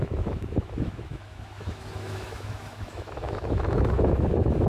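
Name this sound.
wind noise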